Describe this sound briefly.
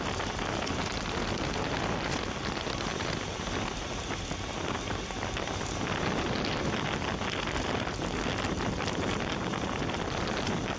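Wind buffeting a bicycle-mounted action camera at racing speed, mixed with tyre and road noise.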